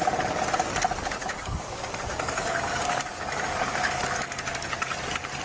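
Tracked snowcat running across snow: a fast, even mechanical clatter over a steady whine that rises slightly about two and a half seconds in.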